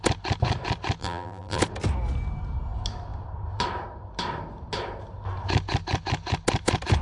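Airsoft guns firing: quick bursts of sharp shots, several a second, coming in clusters.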